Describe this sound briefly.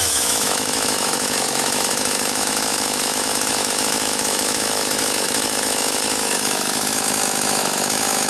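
Stihl top-handle two-stroke chainsaw idling steadily at about 3,100 rpm while its carburetor is being tuned.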